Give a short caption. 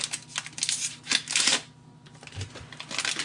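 Foil booster-pack wrappers crinkling and rustling as the packs are handled and stacked on a wooden desk, with a few soft knocks as packs are set down.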